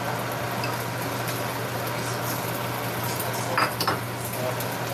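Egg frying in hot oil in a square frying pan, a steady sizzle, with two sharp clinks a moment apart just under four seconds in.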